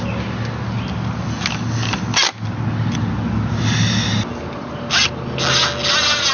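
A screw being driven through a plastic transducer mounting bracket into an aluminum boat transom, with a sharp click about two seconds in and a raspy run of the driver near the end, over a steady low hum.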